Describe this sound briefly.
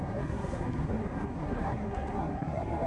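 Car driving slowly in city traffic: a steady low rumble of engine and road noise.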